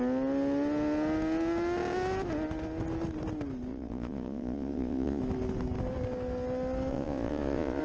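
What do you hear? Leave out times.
Kawasaki ZX-10R's inline-four engine at high revs through a run of curves, its note climbing under throttle and dropping at each shift or roll-off, with wind rush on the tail-mounted camera.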